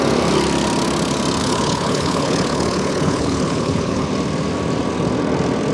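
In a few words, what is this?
go-kart engine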